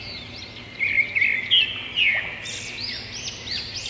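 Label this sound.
birds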